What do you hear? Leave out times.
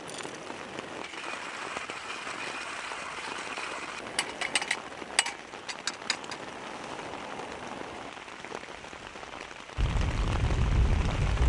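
Heavy rain falling steadily.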